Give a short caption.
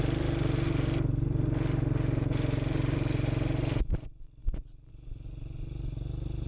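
Four-wheeler (ATV) engine running steadily as the quad is ridden along a rough, wet dirt track.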